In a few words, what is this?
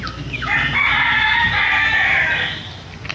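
rooster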